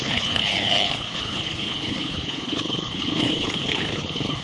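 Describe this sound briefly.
Enduro motorcycle being ridden off-road, its engine revving up and down continuously through the gears and throttle changes.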